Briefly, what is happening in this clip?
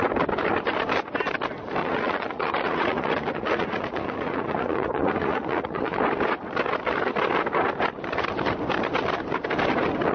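Wind buffeting the microphone in irregular gusts and rumbles.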